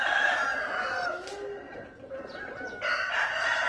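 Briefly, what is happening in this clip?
Roosters crowing again and again, one long crow after another with short pauses between.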